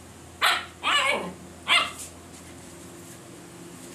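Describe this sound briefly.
German Shepherd puppy barking: about seven short barks in three quick groups, one of them trailing down in pitch. The puppy is barking up at a green bottle held over it.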